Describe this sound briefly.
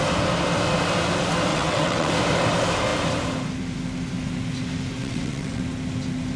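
A John Deere combine harvesting soybeans, its engine and threshing machinery running with a steady drone and a few held whining tones.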